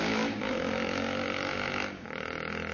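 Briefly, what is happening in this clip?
KTM RC 200 single-cylinder engine running through an aftermarket SC Project exhaust, loud, revving up with a rising pitch and pulling away. The sound breaks off abruptly a few times, and the last stretch is quieter.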